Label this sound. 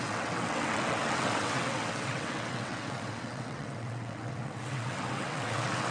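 surf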